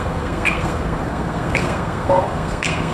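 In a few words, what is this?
finger snap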